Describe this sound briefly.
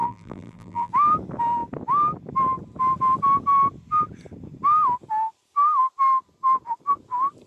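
A person whistling a quick tune of short notes that step and slide up and down.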